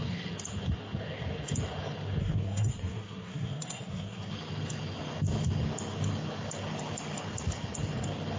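Light clicking at a computer, about one click a second at first and quicker near the end, with soft low knocks and one louder knock about five seconds in.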